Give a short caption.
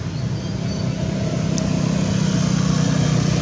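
A motor vehicle's engine running steadily.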